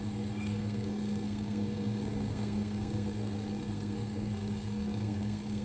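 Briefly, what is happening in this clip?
A steady low hum that runs unchanged throughout.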